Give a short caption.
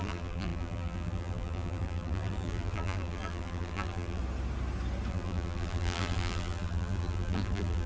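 COE pistachio shaker and receiver harvesting: a heavy machine engine runs steadily with a loud low rumble.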